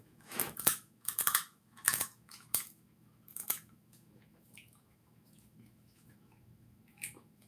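Snow crab leg shells from a seafood boil being snapped and cracked open by hand, with crunching: a cluster of sharp cracks over a few seconds, a lull, then a few more cracks near the end.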